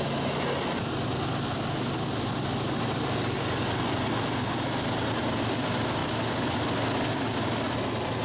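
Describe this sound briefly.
Helicopter in flight heard from inside the cabin: a loud, steady drone of engine and rotor with a constant low hum.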